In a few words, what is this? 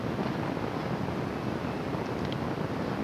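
wind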